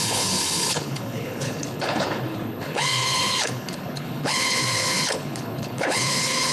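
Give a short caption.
Hanging power nutrunner tightening bolts on a BMW boxer motorcycle engine.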